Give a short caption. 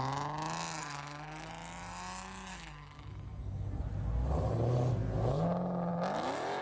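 Sports cars revving hard as they pull away one after another, each engine note climbing in pitch in repeated surges as it accelerates.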